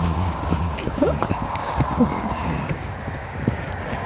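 Hooves of horses and Highland cattle thudding irregularly on grassy pasture turf, with a low hum under them for about the first second and a half.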